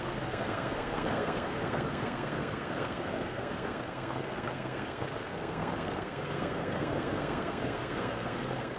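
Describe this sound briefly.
Steady rain falling, a dense even wash of drops.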